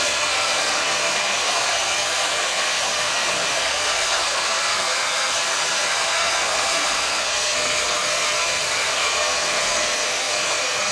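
5-in-1 hot air styler with its dryer attachment, running steadily on its first setting: an even rush of air with a faint thin motor whine.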